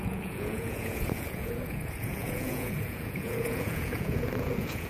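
A homemade jet boat's engine running out on the river, its pitch rising and falling, under a steady rush of wind and water noise.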